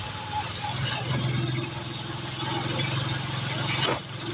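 Small vehicle's engine running with a steady low hum and road noise, heard from inside the cabin while driving.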